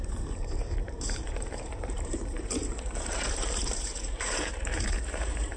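Wind buffeting the microphone with a steady low rumble, and dry grass rustling as gusts swell and fade several times.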